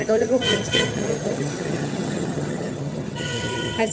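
A vehicle horn honking: two short toots about a second in, then a longer steady toot near the end, with traffic noise between them.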